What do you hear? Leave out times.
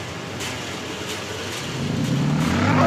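City street traffic with motorcycles, scooters and cars running.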